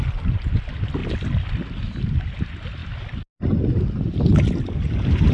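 Wind buffeting the microphone over choppy seawater splashing and sloshing around a person wading chest-deep. The sound drops out completely for a moment about halfway through.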